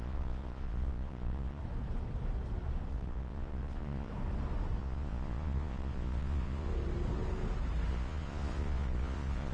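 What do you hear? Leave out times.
Road traffic: a steady noise of passing cars and buses, engines and tyres.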